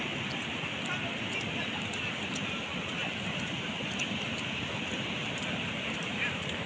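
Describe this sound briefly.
Steady rushing of muddy flash-flood water pouring across and over a road.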